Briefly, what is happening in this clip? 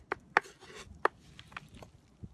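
Heavy meat cleaver chopping chicken fillet on a wooden cutting board.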